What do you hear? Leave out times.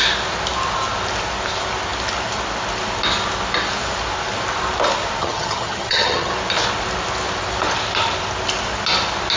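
Chicken pieces, bell pepper and onion sizzling steadily in a stainless steel wok.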